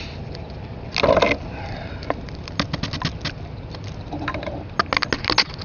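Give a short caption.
Handling noise from a quadcopter-mounted GoPro being picked up off the pavement and turned over by hand.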